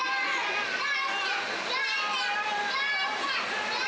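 A young child's excited high-pitched squeals and laughter over the steady rush of air from a hurricane simulator's fan.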